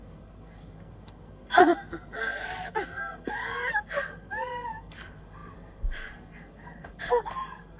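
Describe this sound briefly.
A woman crying and gasping in short broken bursts.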